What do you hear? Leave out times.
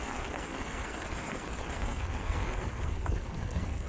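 Light rain falling steadily, a soft even hiss with a few sharp ticks of drops.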